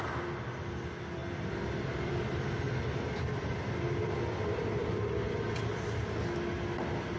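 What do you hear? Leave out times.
A length of wood pounded down by hand onto the bumper-car floor frame, giving sharp, irregular knocks in short clusters, over a steady background drone of machinery.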